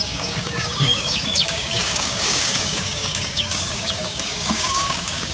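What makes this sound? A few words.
outdoor ambience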